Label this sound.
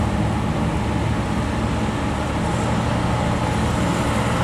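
truck engine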